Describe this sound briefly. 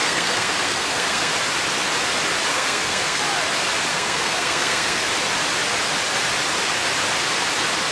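Wide, multi-tiered waterfall pouring over stepped rock terraces: a loud, steady rush of falling water.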